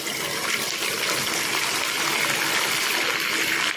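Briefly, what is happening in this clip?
Raw chicken pieces going into hot oil in an aluminium karahi, the oil sizzling hard and steadily as the chicken is par-fried.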